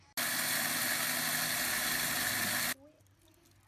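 A loud, steady rushing noise with a low hum under it, lasting about two and a half seconds and cutting in and out abruptly.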